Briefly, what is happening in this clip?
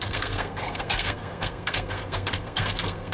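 Typing on a computer keyboard: a quick, irregular run of faint key clicks as a command line is entered.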